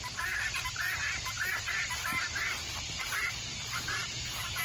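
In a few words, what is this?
guinea fowl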